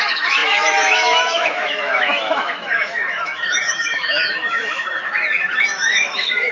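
Several caged white-rumped shamas singing at once in competition: a dense, unbroken tangle of overlapping whistles, glides and fast trills.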